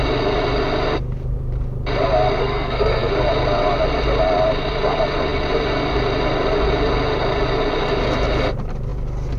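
Car radio playing inside the cabin, breaking off for under a second about a second in and cutting off shortly before the end, over the low steady hum of the car's idling engine.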